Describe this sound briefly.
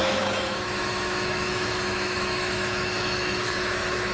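Electric pet grooming vacuum running through its hose and brush head, with a steady motor whine.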